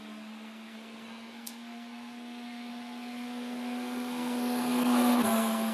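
An engine running at a steady speed with a whine, growing steadily louder. Near the end it is cut off suddenly by loud, irregular low thumps and rumbling.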